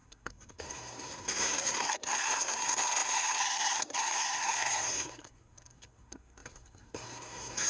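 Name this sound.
drill press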